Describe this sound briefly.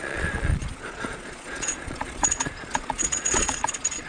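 Mountain bike rolling down a grassy dirt trail, its parts rattling and clicking irregularly over the bumps, with low thumps from the tyres hitting the ground.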